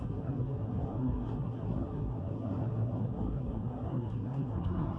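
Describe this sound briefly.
Steady, deep rumble of a high-speed train running at speed, heard from inside the passenger cabin: wheels on rail and air rushing past, at an even level throughout.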